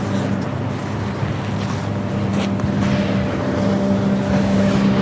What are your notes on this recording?
Weird interference with my recording - not sure how this happened.. this recording was made as I moved around the park spaced out trying to work out where it was coming from MKH 416, Custom Preamps, H4n